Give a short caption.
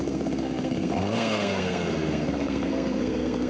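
Takyo TK3P earth auger's 82cc single-cylinder two-stroke engine running steadily while the auger bores into soil.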